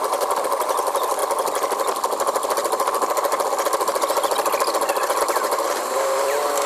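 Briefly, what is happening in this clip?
Long-tail boat engine running steadily under way, played back sped up so that its beat comes very fast and high, like a sewing machine.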